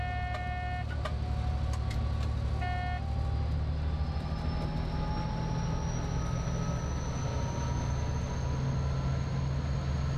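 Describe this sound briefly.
Vossloh G 1206 diesel locomotive running under way, heard from inside the cab.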